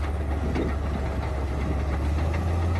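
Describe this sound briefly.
Heavy diesel construction machinery at work.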